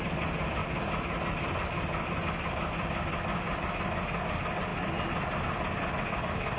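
Ashok Leyland 2518 tandem-axle truck's diesel engine idling steadily.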